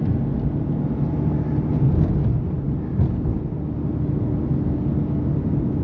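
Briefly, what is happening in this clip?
A car driving slowly, heard from inside the cabin: a steady low engine hum with tyre and road rumble.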